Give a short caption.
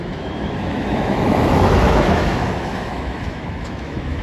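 Automated side-loader garbage truck lifting and dumping a cart: its diesel engine revs up under hydraulic load while the cart and arm clank and bang repeatedly.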